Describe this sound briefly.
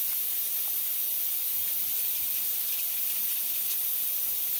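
A steady hiss.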